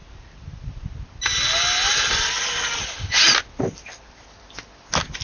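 Worx cordless drill running for under two seconds, drilling a pilot hole through plastic water pipe, its motor pitch rising as it spins up. Then come two sharp knocks, the loudest sounds.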